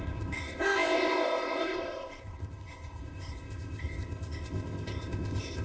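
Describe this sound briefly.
Diesel locomotive's multi-chime air horn sounding the grade-crossing signal, long, long, short, long.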